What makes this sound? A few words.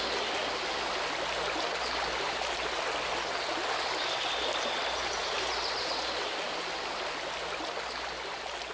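stream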